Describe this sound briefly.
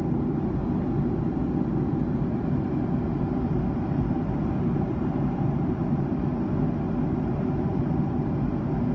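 Steady cabin drone of a jet airliner in flight: engine and airflow noise heard from inside the cabin, mostly low and even, with a few faint steady tones above it.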